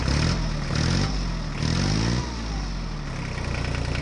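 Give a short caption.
Small motor of a homemade mini tractor running.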